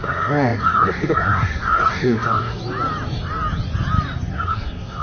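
A bird calling over and over in a steady run of short, clear, arched notes, about two a second.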